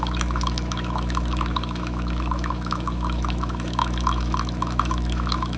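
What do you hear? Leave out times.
Coffee streaming from a Cuisinart single-serve brewer's spout into a partly filled paper cup, a continuous trickling splash, over a steady low hum from the machine.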